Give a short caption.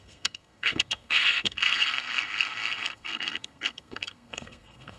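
Paper packaging rustling and scraping as it is handled.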